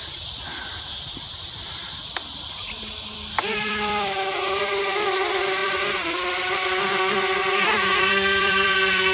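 Electric motors and propellers of an E-flite X-Vert VTOL RC flying wing spinning up suddenly about a third of the way in, then holding a steady high-pitched whine that wavers slightly with the throttle as it lifts off.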